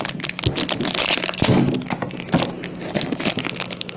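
Shiny trading-card pack wrapper being crinkled and torn open by hand, a dense crackling with one sharp click about one and a half seconds in.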